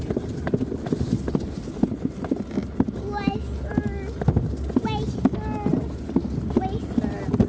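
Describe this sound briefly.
Alpine slide sled running fast down its track with a continuous clattering rumble.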